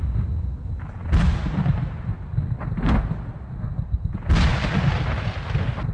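A deep, continuous rumble broken by four loud booms, spaced about a second and a half apart.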